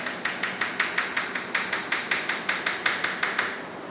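Chalk tapping against a blackboard in quick short strokes, about five a second, as hatch marks are drawn along the back of a curved mirror line. The strokes stop shortly before the end.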